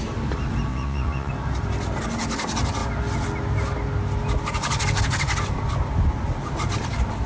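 Paintbrush scrubbing paint onto a painting panel in quick back-and-forth strokes, coming in several short spells, over a low steady rumble.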